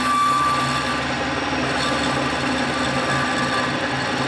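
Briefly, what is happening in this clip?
Homemade lathe driven by a treadmill motor, running steadily while its cutting tool works a spinning metal workpiece, with louder moments coming and going over a steady low hum.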